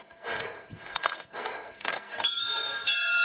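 Mountain-summit bronze bell rung by pulling its chain: two strikes about half a second apart near the end, each leaving a long metallic ring of several steady tones. Before the bell, a run of short breathy puffs.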